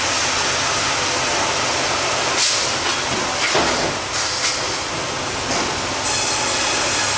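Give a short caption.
Sawmill headrig machinery running: a band saw and a Hurdle log carriage handling a log, with a loud, even rumble and hiss.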